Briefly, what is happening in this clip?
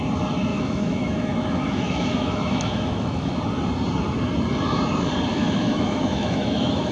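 Bombardier CRJ-900LR regional jet's two rear-mounted turbofans at taxi idle: a steady whine over a low rumble.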